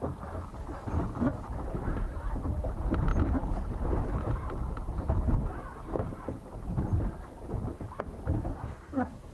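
Irregular low rumble and buffeting of wind and water around a small fishing boat at sea, with a sharp knock about seven and a half seconds in.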